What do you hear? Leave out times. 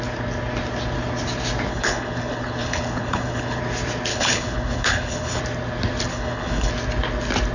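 A shepherd dog chewing a long chew bone.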